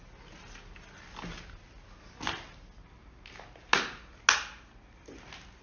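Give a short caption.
A few sharp knocks and scuffs against a faint hiss.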